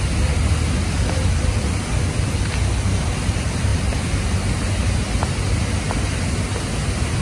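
Many pop-up lawn spray sprinklers watering grass: a steady hiss of water spray.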